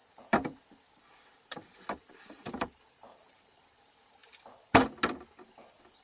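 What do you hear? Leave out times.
Steady high insect chirring, with scattered irregular knocks and clunks of objects being handled or struck.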